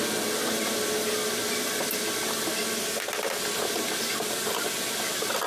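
A few sharp clicks and knocks of hands handling a diesel fuel feed pump and pulling it off its fuel hoses, a cluster about halfway through and another near the end, over a steady background hiss.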